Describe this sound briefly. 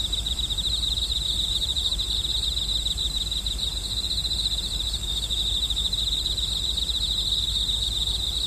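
Night insects, crickets among them, trilling in a steady chorus: a high, rapidly pulsing trill with a fainter, even higher hiss above it, over a low steady hum.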